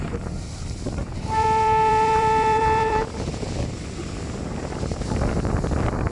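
A boat horn sounds one long blast of nearly two seconds, a single steady tone, about a second in. Wind buffeting the microphone and the rush of water run underneath.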